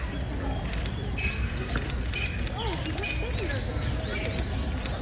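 A bird calling in short, high chirps, repeated about once a second, over a steady low background hum.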